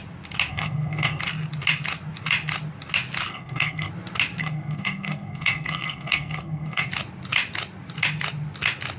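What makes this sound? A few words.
sewing machine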